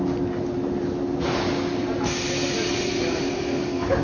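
JR 115-series electric train standing at a platform, heard from inside the car: a steady hum, then a loud hiss of released compressed air that builds about one and a half seconds in and comes on fully about two seconds in, with a short click near the end.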